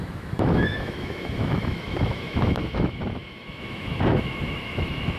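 Class 345 electric multiple unit pulling in alongside the platform, a steady high whine setting in about half a second in. Wind buffets the microphone throughout, giving irregular low thumps that are the loudest part.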